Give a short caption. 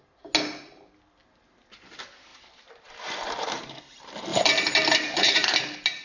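Rusty steel bicycle parts dropped into a plastic measuring jug, clinking against the plastic and each other.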